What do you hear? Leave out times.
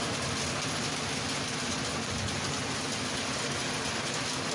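Heavy thunderstorm rain pouring steadily, with gusty wind through the trees.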